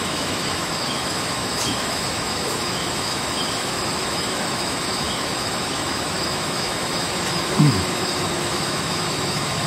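Steady chorus of singing insects: several continuous high trills layered together. About two-thirds of the way through, a short low sound falls quickly in pitch.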